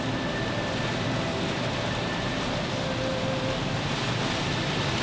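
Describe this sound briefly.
Steady rushing background noise.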